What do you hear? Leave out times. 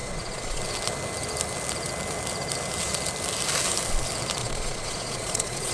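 Small wood fire in a portable fire grill, with scattered sharp knocks and crackles as split sticks are pushed into it. A regular night-time chirp repeats steadily underneath throughout.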